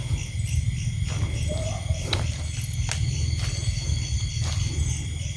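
Insects, likely crickets, trilling steadily at a high pitch over a low rumble. A few sharp clicks cut through, two of them close together about halfway.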